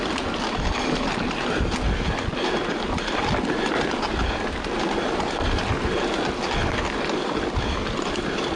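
Mountain bike rolling over a rocky gravel trail: steady tyre noise with scattered clicks and rattles, and wind buffeting the microphone.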